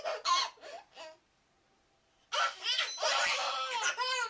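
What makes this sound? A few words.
baby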